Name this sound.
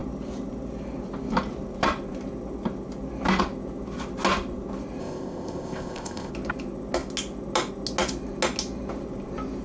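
food processor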